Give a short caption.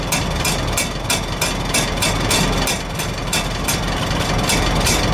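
Farmall Super H four-cylinder engine idling steadily, with the hinged rain cap on its exhaust stack tapping in a fast, even rattle over the low rumble.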